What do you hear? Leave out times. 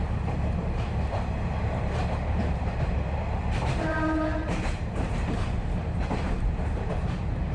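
Inside a KiHa 40 series diesel railcar running at speed: steady diesel engine and wheel-on-rail noise with clickety-clack from the track.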